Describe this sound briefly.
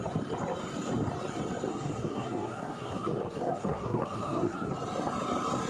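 Steady rush of wind and road noise with engine hum from a vehicle travelling along a road.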